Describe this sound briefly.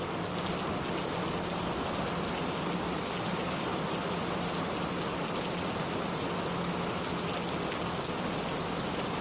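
Steady rain falling: an even hiss of drops with scattered small drip ticks, unchanging throughout, over a faint low steady hum.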